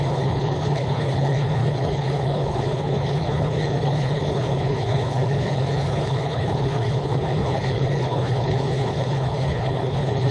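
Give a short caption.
Waste oil burner firing under a pan of boiling water: a loud, steady low drone with a hiss above it that does not change.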